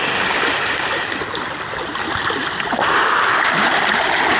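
A person drawing on an e-cigarette, then a long exhale of vapour from about three seconds in.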